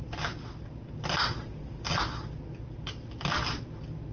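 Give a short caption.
Kitchen knife cutting a red onion on a cutting board: irregular, widely spaced knocks of the blade going through the onion and striking the board.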